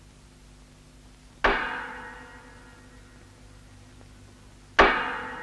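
Heavy steel struck hard twice, a few seconds apart, each blow ringing out and fading over about a second and a half, like a hammer on a locomotive's steel.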